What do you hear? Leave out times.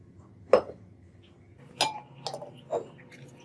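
Glass beakers and a plastic funnel handled and set down on a bench: about seven sharp taps and clinks, some with a brief glassy ring.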